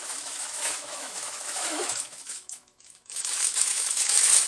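Plastic bags of LEGO pieces crinkling and rustling as they are pulled from the box and handled. There is a short pause about three seconds in, then louder crinkling.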